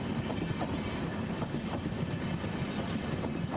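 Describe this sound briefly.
LHB passenger coaches of an express train running past at speed, a steady rumble with the wheels clattering rhythmically over the rail joints.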